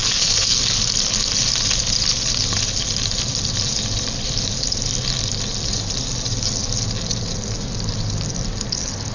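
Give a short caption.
Butter sizzling in a pan on a gas hob.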